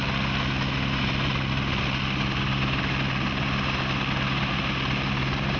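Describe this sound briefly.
Helicopter in level flight: a steady drone of rotor and turbine with a constant low hum, unchanging throughout.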